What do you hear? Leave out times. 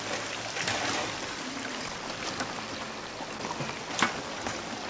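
Chicken deep-frying in hot oil in a cast-iron cauldron: a steady sizzling crackle, with a few sharp clicks and knocks of utensils.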